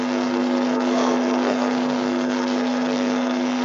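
Steady electrical mains hum with a buzzy stack of overtones, picked up by the recording setup, with a few faint clicks.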